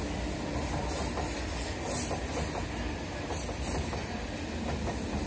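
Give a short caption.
Electric suburban passenger train passing close by, its wheels rumbling and clattering over the rail joints in a steady run of clicks.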